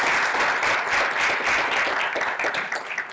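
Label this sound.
applause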